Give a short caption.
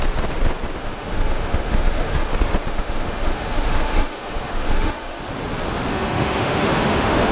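Ocean surf breaking and washing over a rock ledge, with wind buffeting the microphone.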